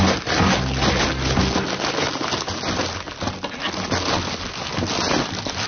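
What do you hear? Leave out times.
Clear plastic bag crinkling in irregular bursts as it is handled and plastic dinosaur toys are pulled out of it.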